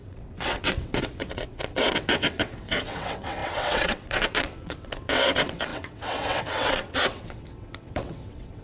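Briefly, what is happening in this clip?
Masking tape being pulled off its roll in a series of short bursts and wrapped around a Styrofoam bumper absorber.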